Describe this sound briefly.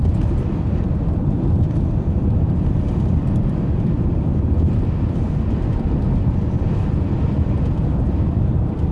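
Steady low rumble of a car driving at highway speed on a snow-covered road: continuous tyre and road noise with the engine underneath.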